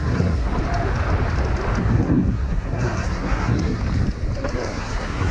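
Wind buffeting the microphone of a downhill mountain bike rider at speed, over the tyres rolling on a dry dirt trail and the bike rattling, with small ticks from stones and the chain.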